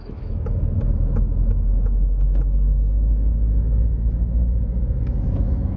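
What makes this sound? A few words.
car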